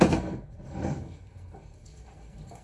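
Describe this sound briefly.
White plastic stackable chairs being handled and knocked against each other.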